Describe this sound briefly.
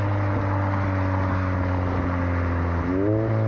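Exhaust note of a Volkswagen Touran's 1.4 turbo petrol four-cylinder through a full-length 60 mm straight-through aftermarket exhaust, heard right at the tailpipes while driving.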